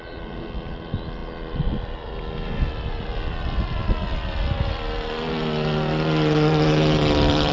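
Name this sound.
model aircraft engine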